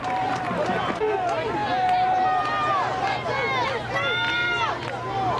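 Many voices at a football game shouting and calling over one another, with one long drawn-out shout about three and a half seconds in. A steady low hum runs underneath.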